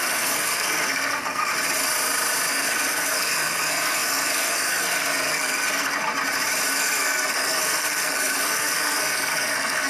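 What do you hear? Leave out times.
Homemade table saw, a power saw mounted under a wooden bench top, running loud and steady while a board held upright in a jig is fed through the blade to cut a tenon.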